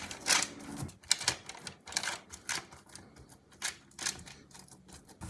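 Fingertips pressing and dimpling oiled pizza dough in a metal baking tray: a run of irregular soft taps and clicks.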